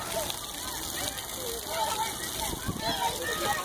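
Splash-pad water jets spraying in a steady hiss, with children's voices over it.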